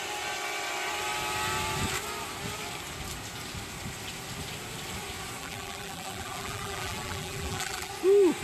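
DJI Spark quadcopter hovering, its small propellers giving a steady multi-tone whine over the hiss of heavy rain. About seven and a half seconds in comes a brief, loud vocal whoop.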